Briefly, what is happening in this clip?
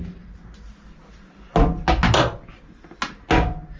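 Plastic agitator from a Fisher & Paykel SmartDrive washing machine knocking against the drum and a steel sink as it is lifted out and set down: a string of hollow knocks and clunks.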